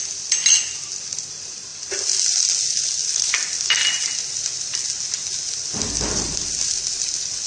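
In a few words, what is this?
frying food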